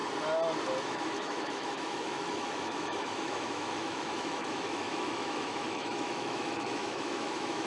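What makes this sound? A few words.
armoured vehicle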